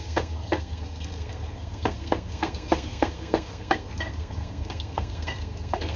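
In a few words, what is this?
cleaver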